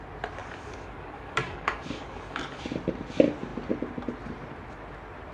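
Steel bowl knocked a few times against a steel kadhai while powdered sugar is emptied into it. Then comes a quick run of short clinks and knocks as a hand mixes the sugar into roasted besan in the pan.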